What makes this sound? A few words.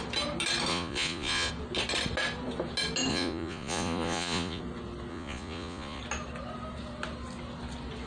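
cutlery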